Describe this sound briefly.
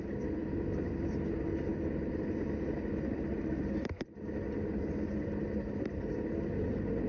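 Mercedes-Benz Citaro city bus running along a street, heard from inside the cabin: a steady engine and road rumble.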